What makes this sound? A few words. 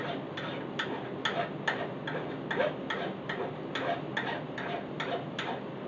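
metal file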